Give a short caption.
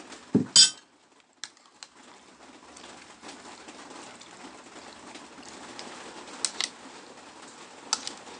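A metal fork clinking now and then against a ceramic bowl as pork in its soy-and-garlic marinade is stirred, over steady background noise.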